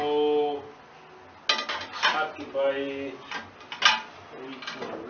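Stainless steel kitchenware clinking and clattering with several sharp metallic knocks as pieces are handled and lifted out of a box.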